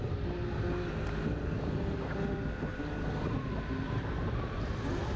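Honda Vision 50 moped scooter running along at speed, its engine and road noise mixed with wind buffeting the microphone.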